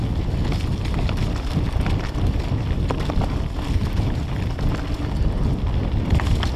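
Mountain bike rolling along a leaf-covered dirt trail, heard from the handlebars: heavy wind rumble on the microphone over tyre noise, with scattered sharp clicks and rattles.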